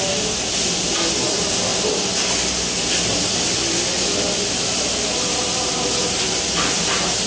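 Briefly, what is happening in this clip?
Beef steaks sizzling on cast-iron plates over charcoal: a steady hiss with a low hum underneath and a few faint clicks of metal tongs.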